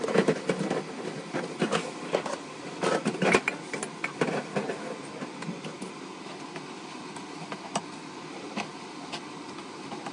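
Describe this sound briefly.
Stir-frying water spinach in a non-stick wok: a wooden spatula clicks and scrapes against the pan over a steady sizzling hiss.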